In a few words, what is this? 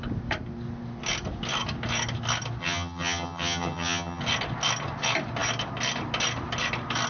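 ratchet wrench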